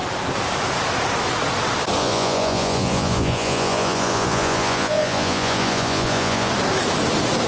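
Waterfall rushing steadily in full flow, the white water raging.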